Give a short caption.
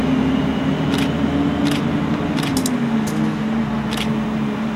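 Diesel engine running steadily.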